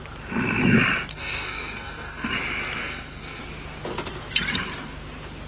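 A man breathing hard through the nose in a few short, breathy snorts, the strongest about a second in, with a few light clicks near the end.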